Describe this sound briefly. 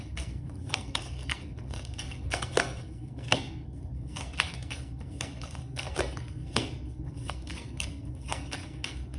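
A deck of tarot cards being shuffled by hand, cards slid from hand to hand: a quick, irregular patter of soft card clicks and slaps, over a steady low hum.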